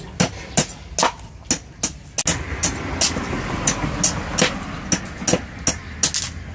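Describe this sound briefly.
Long knife chopping and shaving the husk off a young green coconut against a wooden chopping block.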